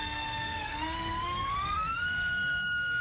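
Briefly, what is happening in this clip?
LDpower 2305 2600 kV brushless motor spinning a Racecraft 5045 tri-blade bullnose propeller on a thrust stand: a steady high whine.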